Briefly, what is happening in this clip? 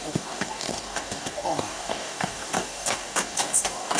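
Running footsteps on a dirt and grass forest path.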